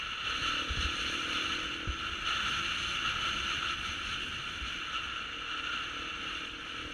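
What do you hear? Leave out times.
Beta 350 dirt bike's engine running under load, its revs rising and falling as it is ridden over rough dirt track.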